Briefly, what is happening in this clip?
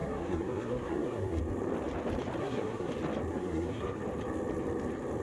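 Steady riding noise of a road bicycle rolling along asphalt, tyre and road rumble mixed with wind, picked up by a camera fixed to the handlebars.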